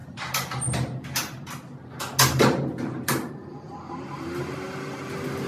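A screen-printing exposure unit's lid being lowered and shut: a run of knocks and clicks as the frame and lid seat and the latches close. About four and a half seconds in, the unit's machinery starts with a steady hum as the exposure begins.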